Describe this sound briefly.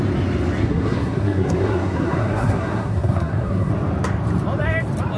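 A field of dirt-track race cars circling the oval together, their engines a steady, loud, low drone with no sharp rise or fall: the pack rolling around in its starting lineup before the green.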